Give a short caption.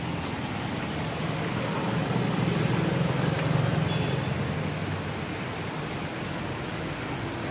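Heavy rain pouring down on a wet road, a steady hiss with splashing water.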